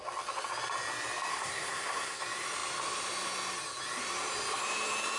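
Electric hand mixer running steadily with a motor whine, its beaters creaming butter and sugar in a bowl.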